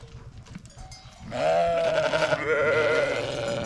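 Sheep bleating: one long, wavering bleat starts about one and a half seconds in, and a second bleat overlaps it in its latter half.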